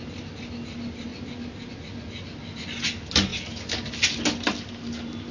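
A pug pawing at a door: after about three seconds of near quiet comes a quick run of six or so sharp knocks and rattles against the door over roughly two seconds, the loudest in the middle of the run.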